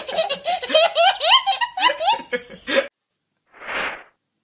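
A small child's loud belly laugh, a rapid run of high, rising laugh bursts that cuts off about three seconds in. About four seconds in comes a brief rush of noise.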